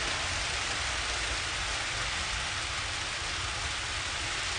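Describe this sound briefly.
A model train headed by two SD60M model diesel locomotives running on the layout's track: a steady rolling hiss of wheels and motors.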